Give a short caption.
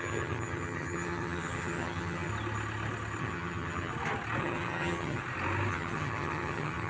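JCB 3DX backhoe loader's diesel engine running steadily as its backhoe arm works.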